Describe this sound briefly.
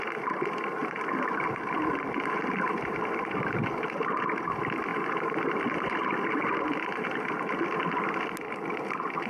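Underwater ambient noise heard through a submerged camera: a steady hiss with frequent small clicks and crackles.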